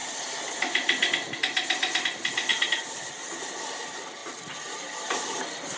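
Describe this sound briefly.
Bandsaw running with its blade cutting through a thick block of wood, a steady rushing noise.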